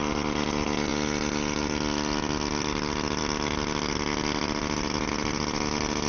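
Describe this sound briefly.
Honda Ruckus scooter's small single-cylinder four-stroke engine running at a steady cruising speed, with wind rushing over the microphone.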